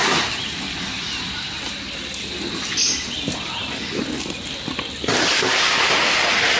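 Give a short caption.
Giant panda crunching and chewing bamboo in three bursts, with sharp snaps among the crunching.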